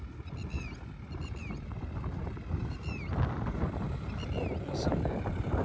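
Farmtrac 60 tractor's diesel engine working under load pulling a disc harrow, heard through heavy wind rumble on the microphone. Small birds chirp repeatedly with short falling notes.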